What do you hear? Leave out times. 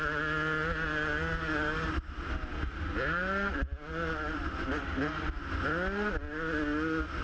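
Dirt bike engine revving hard while being ridden, its pitch climbing and falling back over and over as the throttle is opened and chopped. There are brief cut-outs between pulls, and steady wind rumble on the helmet-mounted camera.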